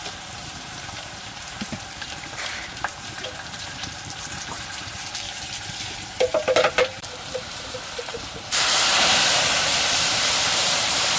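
Onions frying quietly in oil in an iron kadai over a wood fire, with a few sharp metal clinks of a ladle about six and a half seconds in. About eight and a half seconds in, a yellow liquid is poured into the hot oil and a loud, steady sizzle starts suddenly.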